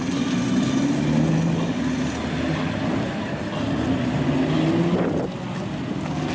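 Classic Nissan Laurel hardtop's engine running as the car rolls slowly past, the revs rising in a few short pulls and falling back about five seconds in.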